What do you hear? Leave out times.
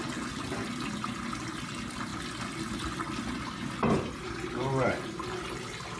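Kitchen faucet running steadily into an enamelled pot in a stainless steel sink, filling the pot of chitterlings with cold water.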